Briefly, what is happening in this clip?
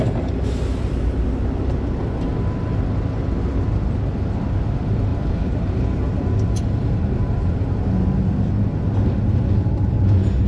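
Hong Kong tram running along its track, heard from the driver's cab: a steady low rumble and hum of the moving tram.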